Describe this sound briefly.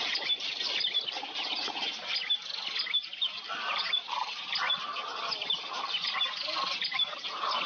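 Great egret nesting colony: many overlapping squawks and chattering calls of adults and chicks.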